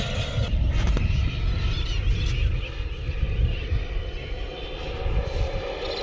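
Engine and propeller of a large radio-controlled A-29 Super Tucano scale model running, a steady multi-toned drone over a low rumble.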